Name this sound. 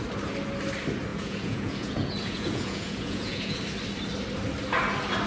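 cattle shed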